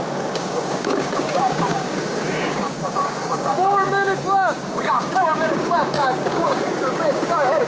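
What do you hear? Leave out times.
Skateboard wheels rolling on concrete.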